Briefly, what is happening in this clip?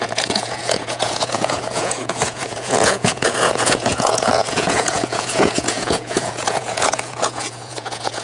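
A cardboard D&D Miniatures Deathknell booster box being torn open by hand: crinkling and tearing of the cardboard, with many small clicks and scrapes of the packaging.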